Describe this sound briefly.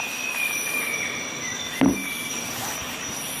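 Sharp clicks and knocks of a Leatherman Expanse folding multi-tool knife being handled and set down.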